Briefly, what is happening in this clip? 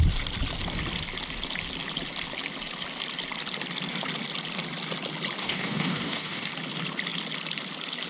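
Water pouring steadily from a pipe outlet into a pond.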